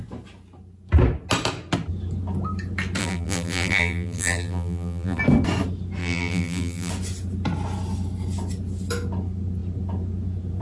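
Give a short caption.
Kitchen handling sounds: a scattering of sharp clinks and knocks from pots, dishes and utensils being moved and set down, over a steady low hum.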